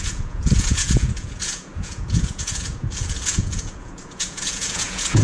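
A 3x3 speedcube being turned fast by hand: quick, irregular clicking of the layers, broken by short pauses, with a thump near the end.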